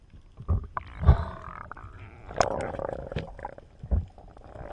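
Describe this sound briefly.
Water sloshing and gurgling around a camera in the sea as a spearfisher handles gear, with swells that come and go irregularly. Many sharp clicks and knocks are scattered through.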